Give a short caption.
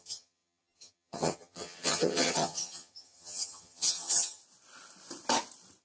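Utility knife slitting packing tape on a corrugated cardboard box.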